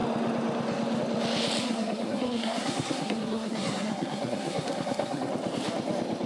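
Royal Enfield Meteor 350's single-cylinder engine running at low revs with a steady, even beat.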